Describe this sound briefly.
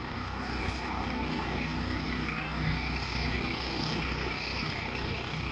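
Farm tractor's diesel engine running steadily, powering the pump for a pressure-washing water jet.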